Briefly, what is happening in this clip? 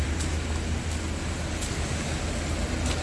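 Diesel truck engine idling with a steady low rumble.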